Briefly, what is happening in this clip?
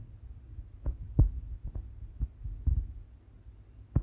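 Irregular soft taps and thumps over a low rumble: handling noise from fingers working the phone as the pages are scrolled, about a dozen knocks spread unevenly.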